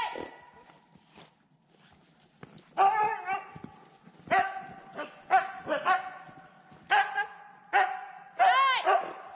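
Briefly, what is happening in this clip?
Huskies barking and yelping in short, high-pitched, excited calls.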